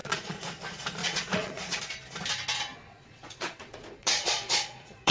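Hot charcoal briquettes clattering out of a metal chimney starter into a kettle grill, rattling onto the steel charcoal grate and against the metal bowl. A few louder clanks come near the end.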